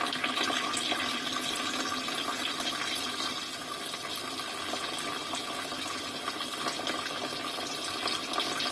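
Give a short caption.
Steady rain and running water, a continuous rushing with scattered small ticks, muffled by window glass.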